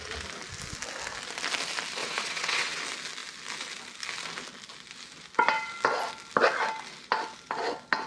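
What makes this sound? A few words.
wok stir-fry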